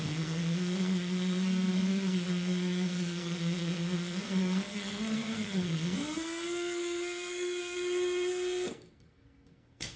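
Air motor of a 208B portable pipe beveling machine running while it machines the end of a stainless steel pipe. Its pitch dips about five and a half seconds in, then settles higher and steady, and it stops suddenly about eight and a half seconds in; a short clank follows a second later.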